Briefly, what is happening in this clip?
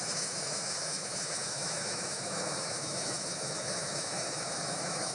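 Hot-air balloon's propane burner firing one continuous blast into the envelope during hot inflation: a loud, steady rushing sound.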